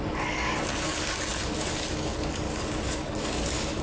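Packaging rustling and crinkling as plastic wrap and foam inserts are handled inside a cardboard box, a run of small irregular crackles.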